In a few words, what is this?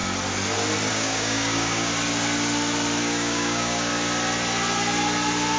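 ATV engine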